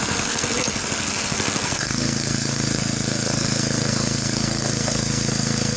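Small engine of a hydraulic rescue-tool power unit running steadily. About one and a half seconds in, its sound changes abruptly to a smoother, steadier hum.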